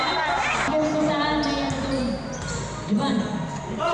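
Basketball game sounds in a covered court: sneakers squeak on the floor in the first half-second, then a voice calls out for about a second and a half.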